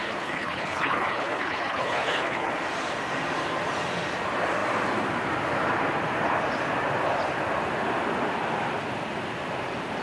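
Boeing 737-800's CFM56-7B jet engines running at taxi power as the airliner rolls past: a steady rushing jet noise that swells in the middle and eases off toward the end.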